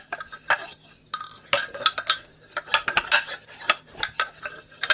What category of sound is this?
Sound effects > Natural elements and explosions